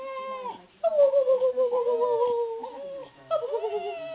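A spaniel howling and whining in long, wavering drawn-out notes. One held note stops just under a second in, a longer wobbling one runs from about one to three seconds, and a shorter one comes near the end.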